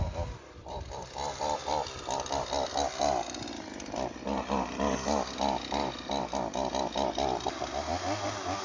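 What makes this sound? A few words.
chainsaw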